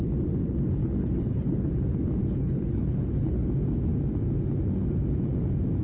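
Steady low roar of an airliner's cabin noise, engines and airflow heard from a window seat as the plane climbs shortly after takeoff.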